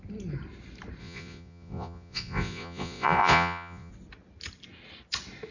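Glass tumblers and a bourbon bottle being handled on a stone countertop: scattered clicks and knocks, the loudest a short clattering cluster about three seconds in.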